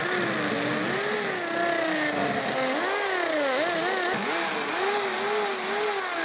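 Corded electric drill boring holes through the plywood edge of a cloth-covered round shield. Its motor whine wavers up and down in pitch as the bit bites and frees, starting suddenly and stopping just at the end.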